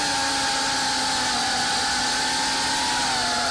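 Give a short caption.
Small GEPRC FPV drone's brushless motors and propellers whining loudly, heard close from the onboard camera.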